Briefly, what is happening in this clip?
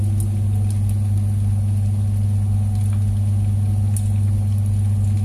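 Dumplings frying in shallow oil in a nonstick pan, a steady sizzle over a low hum, as wooden chopsticks turn them. There are a few sharp clicks of the chopsticks against the pan.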